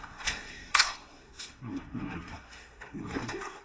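Sharp plastic clicks and taps from a blue plastic adjustable-depth electrical box being handled, the loudest about a second in, followed by lighter ticks and knocks.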